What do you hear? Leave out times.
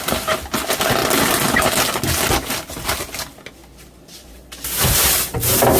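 Plastic bags and food packaging rustling and crinkling as they are handled, in stretches broken by short pauses, with a few knocks from packages set down.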